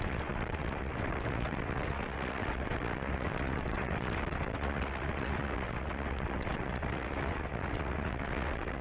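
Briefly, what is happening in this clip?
Wind rushing over the camera on a moving motorcycle, over the low drone of its engine.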